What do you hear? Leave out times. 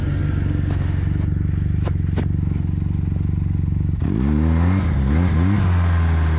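Arctic Cat 1100 Turbo snowmobile's turbocharged four-stroke engine heard from the rider's seat, running under throttle on the trail.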